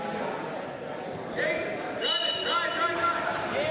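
Crowd murmur at a wrestling match, then loud shouting voices from about halfway through, several raised calls overlapping.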